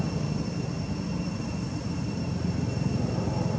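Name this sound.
ambient noise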